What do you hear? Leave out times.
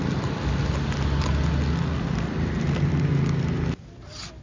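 Outdoor street ambience with a steady low engine-like rumble, heard while walking on a sidewalk.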